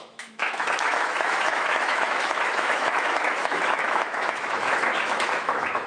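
Audience applauding: a few scattered first claps, then full, steady applause that dies away near the end.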